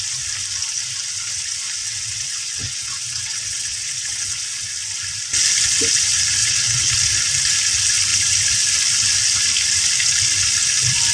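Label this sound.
frying food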